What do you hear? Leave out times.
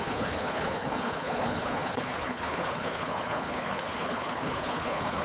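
Boeing 737 in cruise flight, heard from inside: a steady rush of airflow with a low engine drone.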